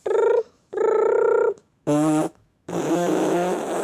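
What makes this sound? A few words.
voice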